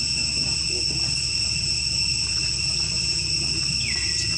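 Insects droning steadily in several unbroken high tones, over a low rumble. Near the end a second insect call slides down in pitch and then holds.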